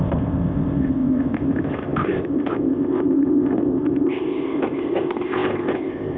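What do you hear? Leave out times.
Tractor-trailer passing on the highway.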